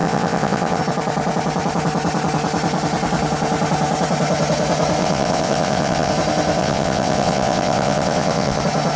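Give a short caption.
Homemade piston air compressor running steadily: a washing machine motor driving the belt-driven compressor pump, with a fast, even pumping rhythm.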